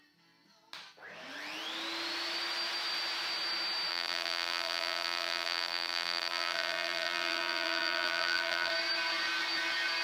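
Handheld electric plunge router switched on with a click about half a second in. Its motor winds up over a second or so to a steady high whine as it is guided around a curved template.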